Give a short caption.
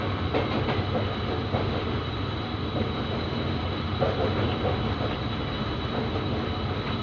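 Moving diesel locomotive, heard from on its hood: a steady low engine hum under the continuous rumble of wheels on the rails.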